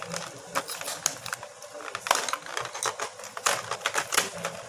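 Wooden colour pencils clicking and clattering against each other and the clear plastic case tray as they are handled and lifted out: a run of irregular sharp taps, busiest around the middle and about three and a half seconds in.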